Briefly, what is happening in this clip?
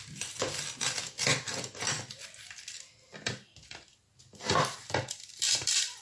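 Crisp pan-fried cheese paratha being torn and broken apart by hand.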